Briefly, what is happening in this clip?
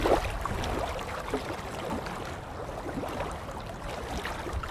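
Water gurgling and lapping along the hull of a slowly moving boat, swelling and easing in irregular surges.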